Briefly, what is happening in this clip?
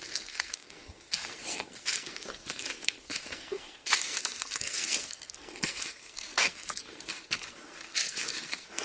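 Footsteps crunching through dry leaf litter and twigs, with grass and bamboo stems brushing past, in an uneven walking rhythm.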